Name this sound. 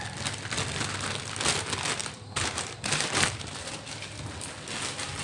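plastic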